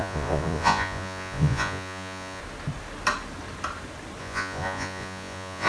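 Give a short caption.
Scattered clinks and knocks of kitchen utensils and a pan being handled.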